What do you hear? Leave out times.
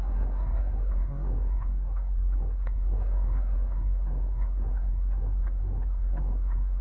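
Loud, steady low rumble of a semi truck's engine and road noise inside the cab while driving.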